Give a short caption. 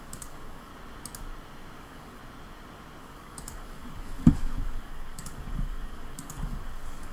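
Computer mouse and keyboard clicks: scattered single clicks at an irregular pace, with a few dull thumps now and then.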